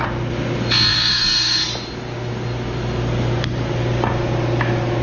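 Sliding table saw motor running steadily, its blade cutting into a poplar board for about a second, about a second in, as the board is pushed across the blade to plow out a tenon cheek. A single sharp click follows a couple of seconds later.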